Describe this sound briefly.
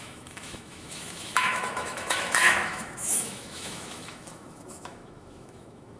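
Rustling and scraping of a white plastic flexible conduit being handled and fed over wiring.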